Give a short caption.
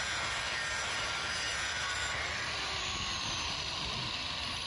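DCA angle grinder with an abrasive disc grinding the inside of a cast-iron brake drum, skimming the braking surface by hand.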